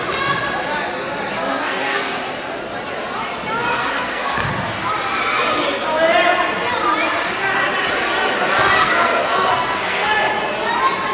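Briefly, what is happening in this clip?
Futsal ball kicked and bouncing on a wooden indoor court, with echoing shouts from players and spectators.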